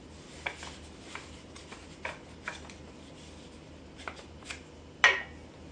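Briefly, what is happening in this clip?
Light, irregular wooden clicks and knocks, with soft rubbing, as a turned wooden sphere with a loose captive cube inside is handled and turned over in the hands; the cube knocks against the inside of the shell.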